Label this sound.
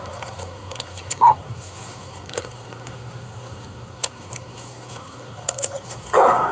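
chicken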